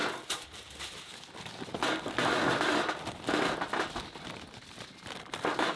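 Aluminium foil crinkling as it is folded, then charcoal briquettes tumbling from a paper bag and clattering into the metal tray of a portable charcoal grill, in several pours with the bag paper rustling.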